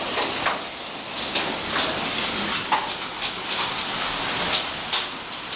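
Heavy rain and hail beating down hard, a steady hiss of downpour with many irregular sharp ticks of hailstones striking surfaces.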